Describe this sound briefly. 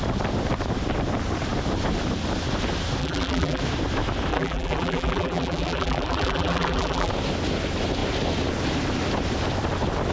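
Wind buffeting the microphone over a steady rush of water, as from a motorboat under way on a lake.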